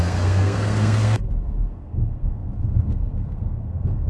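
A John Deere wheel loader's diesel engine running as the loader drives away, a steady low hum with broad road noise. It cuts off abruptly about one and a half seconds in, giving way to the low rumble of a car driving, heard from inside the cabin.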